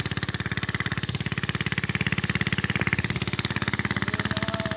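A small engine running steadily with a fast, even chugging pulse.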